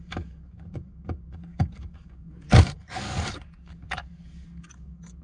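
Scattered clicks and rattles of a cordless impact driver and metal dashboard parts being handled, with a sharp knock about three seconds in followed by a brief half-second burst of noise.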